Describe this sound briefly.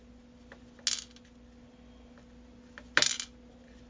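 Small lock pins from a five-pin cylinder being set one at a time into a plastic pinning tray.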